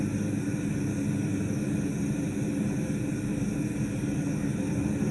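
Steady background hiss with a low hum underneath, even throughout: the recording's room tone, with no other sound.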